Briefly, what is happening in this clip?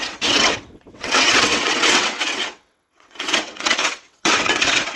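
Cabrakan heavyweight combat robot driving and spinning in short bursts, its drive and chassis rattling and clattering over the ground.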